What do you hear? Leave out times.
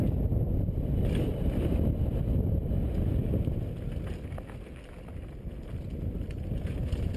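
Downhill mountain bike riding: the tyres rumble over the dirt trail and wind buffets the helmet-mounted camera, rising and falling with speed and dipping briefly a few times.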